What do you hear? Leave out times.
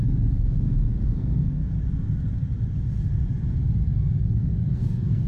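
Steady low rumble of a car's engine and surrounding road traffic, heard from inside the car's cabin.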